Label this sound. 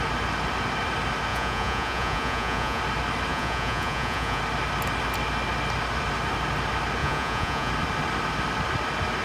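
lathe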